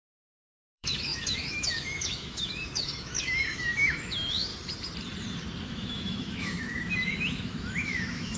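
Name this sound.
bird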